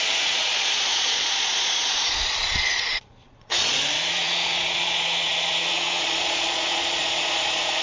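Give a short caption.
Handheld angle grinder grinding steel, a steady motor whine under a hiss of abrasive on metal.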